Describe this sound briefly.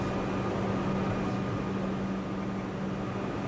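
Steady electric hum of a suburban electric train standing at the platform.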